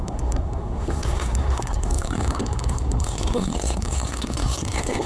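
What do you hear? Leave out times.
A hooked F1 carp splashing and sloshing at the water's surface as it is played in on a light match rod.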